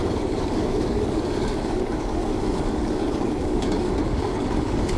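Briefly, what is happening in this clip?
Small single-cylinder 126cc, 5 hp go-kart engine running steadily at speed, heard from the driver's seat over a rough, noisy rumble.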